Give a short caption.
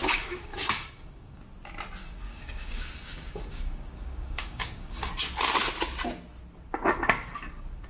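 Polystyrene foam packaging being handled and pulled apart: irregular rubbing, scraping and creaking of the foam, with light knocks and clinks as the dome clock is lifted out and handled.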